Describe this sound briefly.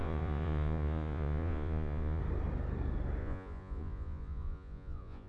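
Wind rushing over the microphone while riding a Suzuki GSX-8S, with the motorcycle's parallel-twin engine running steadily underneath.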